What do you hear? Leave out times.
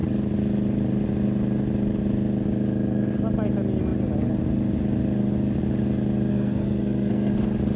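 Kawasaki Ninja 400 parallel-twin engine running at steady cruising revs, heard from on the bike.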